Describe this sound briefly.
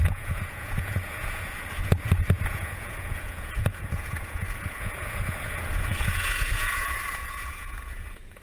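Skis sliding and scraping over thin, patchy spring snow, with scattered knocks and a low wind rumble on the microphone.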